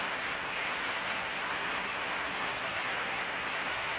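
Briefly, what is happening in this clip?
Steady rushing of a river and small waterfalls pouring over rocks.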